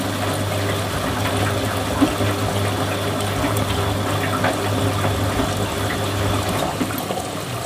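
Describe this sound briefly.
Bosch WFG2020 front-loading washing machine tumbling its load: a steady motor hum under wet laundry sloshing in the water in the drum.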